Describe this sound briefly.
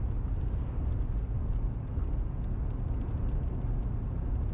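Steady low drone of a car's engine and tyres at highway speed, heard from inside the cabin.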